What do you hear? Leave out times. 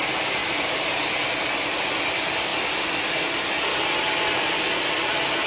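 Sawmill band saw running steadily, its blade ripping lengthwise through a long, dry, hard log carried past on a rail carriage.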